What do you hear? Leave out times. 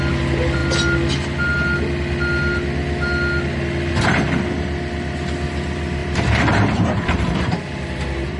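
Komatsu PC40MR mini excavator's diesel engine running steadily while its steel bucket digs and scrapes into packed dirt and stone, with three loud grinding crashes.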